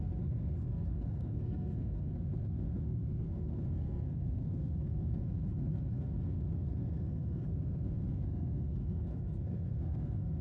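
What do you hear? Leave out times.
Boeing 777's turbofan engines spooling up to takeoff thrust, heard from inside the cabin.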